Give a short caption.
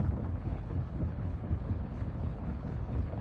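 Stone crusher machine crushing rock: a steady low rumble with frequent irregular cracks and knocks of stone breaking.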